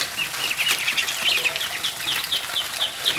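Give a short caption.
A flock of young Muscovy ducks peeping.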